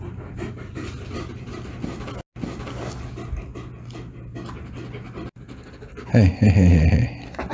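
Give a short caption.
Two German Shepherds panting.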